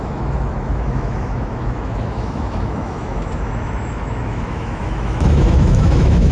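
Steady low rumble of a moving vehicle, which gets louder after an abrupt cut about five seconds in.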